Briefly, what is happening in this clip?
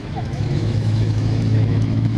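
Night street traffic.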